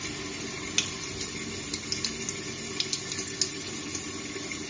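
Cinnamon, cloves and fennel seeds sizzling in hot oil in a pressure cooker, with scattered small crackles and pops over a steady low hum.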